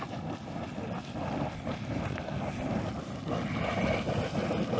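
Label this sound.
geyser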